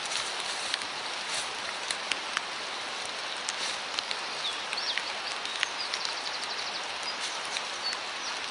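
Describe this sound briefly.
Steady rain falling in woodland, a continuous hiss with many scattered sharp drip ticks on leaves and undergrowth.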